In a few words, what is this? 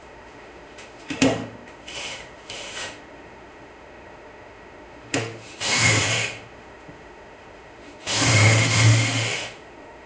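sewing machine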